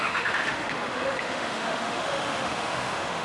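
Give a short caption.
A car driving slowly past through a car park over steady traffic noise.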